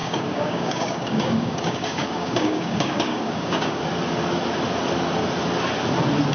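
Scattered sharp knocks and clatter of kitchen work over a steady hum, with voices in the background.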